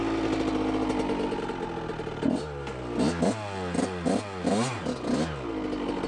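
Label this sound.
dirt bike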